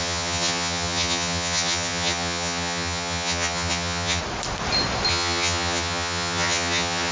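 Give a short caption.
Campfire crackling with many sharp pops.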